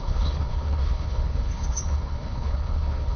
Kwartelpad, Den Haag, Nederland - Great Spotted Woodpecker
The sound of a Great Spotted Woodpecker.
2 March, 08:45